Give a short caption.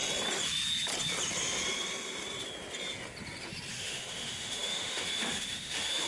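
Electric R/C monster trucks racing, their motors and gears giving a high, wavering whine that rises and falls with the throttle, with a few sharp knocks as the trucks hit the track.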